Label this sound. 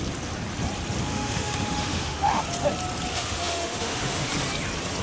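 wind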